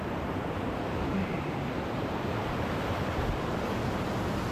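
Whitewater rapids rushing steadily over rocks.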